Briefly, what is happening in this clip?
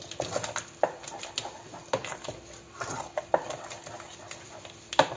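Wooden spoon stirring thick croquette béchamel in a stainless steel pot: irregular knocks, taps and scrapes of the spoon against the pot as the heavy sauce is worked, over a faint steady hum.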